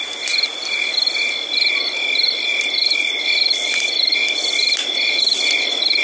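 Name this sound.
insects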